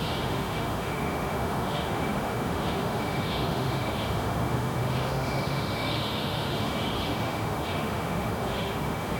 Laisvės al., Kaunas, Lithuania - Soundscape